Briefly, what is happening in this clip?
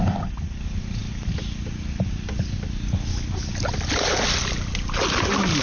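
A boat's motor running steadily with a low rumble.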